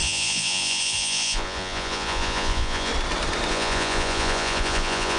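Ryobi cordless angle grinder whining at a high, steady pitch as it grinds metal, cut off about one and a half seconds in. Then a Ryobi cordless drill spins up, rising in pitch, and runs steadily, driving a bike wheel through a gear with a rough mechanical whirr.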